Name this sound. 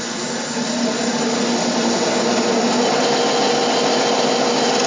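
wood lathe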